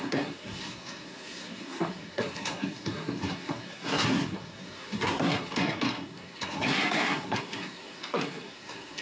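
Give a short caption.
Irregular knocks, clatters and rustles of interior refrigerator parts being handled and pulled loose as the fresh-food compartment is taken apart.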